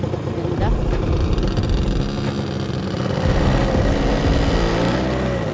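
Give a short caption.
Rented motorbike engines running, with people's voices mixed in.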